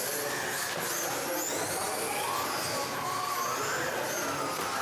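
Several electric RC off-road racing cars of the modified class running a heat together, their motors whining higher and lower as they accelerate and brake, over a constant rush of wheels on the track surface.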